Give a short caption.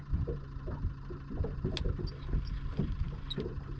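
Water and wind moving around a small fishing boat on open water: an irregular low rumble with soft thumps over a steady low hum.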